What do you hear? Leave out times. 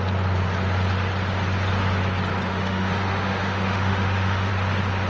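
Komatsu D85E bulldozer's diesel engine running steadily under load with a deep, even hum, as the blade pushes a heap of crushed stone, the rock grinding and scraping along.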